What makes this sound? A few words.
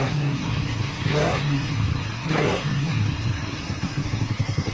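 motorcycle engine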